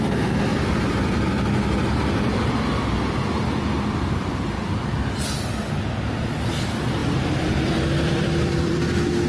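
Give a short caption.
Motor vehicles passing close by on a busy city street, their engines rising and falling in pitch.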